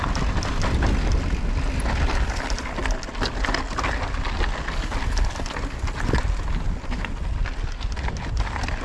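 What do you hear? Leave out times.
Wind rushing over an action camera's microphone as a mountain bike rides a rough trail, with a steady stream of small clicks and rattles from the tyres and bike over the ground.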